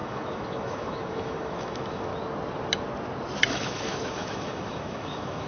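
Crows feeding from ceramic dishes: a sharp tap of a bill on a dish about two and a half seconds in and another about three and a half seconds in, the second followed by a brief rush of wingbeats as one crow takes off. Otherwise a steady low hiss.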